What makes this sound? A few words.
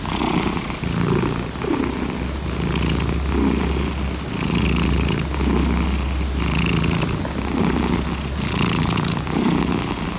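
cat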